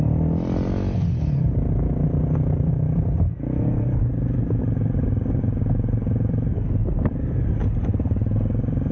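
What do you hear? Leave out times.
Motorcycle engine running steadily while riding off road, its note dipping briefly and picking up again a few times.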